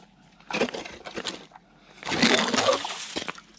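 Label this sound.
ice auger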